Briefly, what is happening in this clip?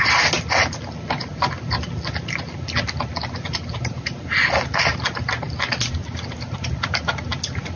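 Close-miked chewing of malatang noodles and vegetables, with many small wet clicks and a few louder slurps from a small bowl spread through.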